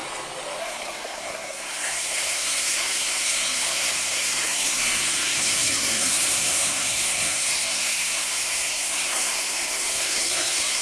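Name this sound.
immersion blender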